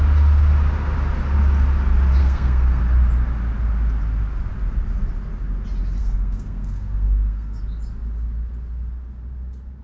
poems garden, Via Pasquale Besenghi, Trieste, Italy - sitting poem
čuteči, drsiš po njem
trenutki utripajoče ranjenosti
od drugega, od njega
ob sebi ...
čuteči drsiš po njem
trenutki utripajoče ranjenosti
od drugega
ob sebi hočeš še bližje
nastavljaš telo besede
razpiraš čas
da dosegaš najtanjše tančice
v besedah
hočeš čutiti samost
v kateri počiva prašno jutro poletnega žvrgolenja
while seated on a stump, birds and tree branches, spoken words
reading poems fragments on silences, written in summer mornings in 2013